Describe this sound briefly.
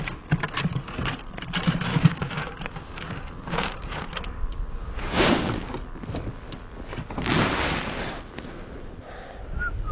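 Gear being packed onto a plastic ice-fishing sled by hand.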